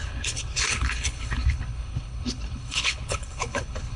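Tarot cards being handled: a few faint flicks and slides of card stock, about a second in and again near three seconds, over quiet room tone.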